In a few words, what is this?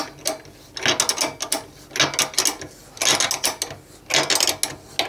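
ratchet spanner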